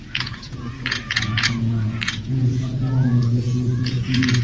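Quick runs of sharp clicks, two or three a second, typical of biathletes' ski poles planting on hard-packed snow. Beneath them is a low steady hum that grows louder about halfway through.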